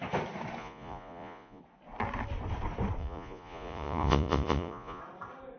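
Footsteps scuffing and crunching over debris, then three sharp airsoft pistol shots in quick succession about two thirds of the way in.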